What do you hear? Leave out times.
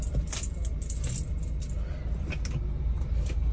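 A bunch of keys on a lanyard swinging and clinking in short, irregular jingles, over a steady low hum.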